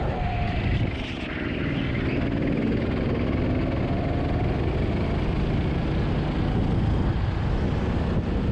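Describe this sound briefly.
Go-kart engine revving up and falling back again and again as the kart brakes and accelerates through the corners, heard from onboard under heavy wind noise on the microphone.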